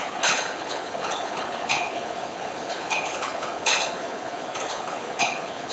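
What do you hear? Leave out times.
Ceramic and brass single-pivot grasshopper escapement ticking as it runs.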